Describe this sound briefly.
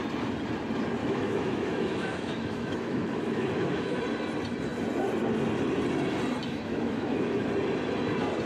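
Loaded freight cars of a long freight train rolling past at close range: a steady, loud rumble of wheels on rail with a clickety-clack over the rail joints.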